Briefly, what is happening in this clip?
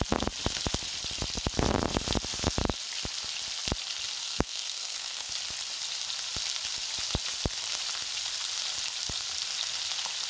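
Ginger strips sizzling steadily in hot oil in a wok.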